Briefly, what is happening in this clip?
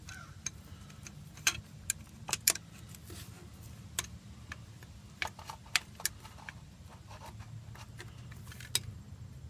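Irregular light metallic clicks and clinks of a magnet tool working at an axle C-clip between the spider gears inside a Ford 8.8 rear differential.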